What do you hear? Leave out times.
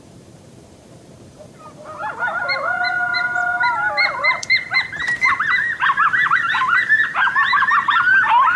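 A pack of coyotes howling and yipping.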